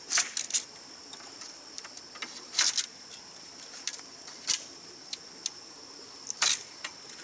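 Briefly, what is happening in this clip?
Bamboo pole being split apart by hand, with sharp cracks and snaps at irregular intervals.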